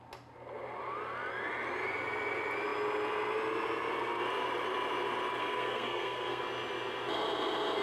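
Stand mixer with its whisk attachment beating egg whites in a glass bowl at medium-low speed, working them toward soft peaks. There is a click about half a second in, then the motor whines up to speed and runs steadily.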